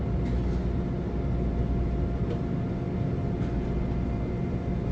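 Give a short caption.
A steady low mechanical hum with a constant mid-pitched tone running through it. A few light taps come from steel rollers being handled and fitted into a roller grill's frame.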